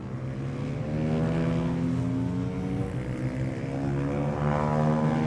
Soundscapes > Other
Supermoto Polish Championship - May 2025 - vol.1 - Racing Circuit "Slomczyn"
Recorded on TASCAM - DR-05X; Field recording on the Slomczyn racetrack near Warsaw, PL; Supermoto Championship;
supermoto, race, motorbikes, championship, racing, motorcycles, racetrack, bikes, high-speed